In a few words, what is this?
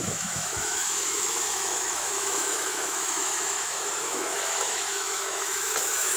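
wind noise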